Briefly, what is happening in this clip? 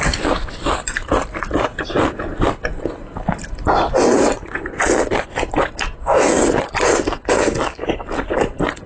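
Close-miked eating sounds: wet chewing and slurping of thick noodles in a spicy sauce, with many quick smacking clicks from the mouth.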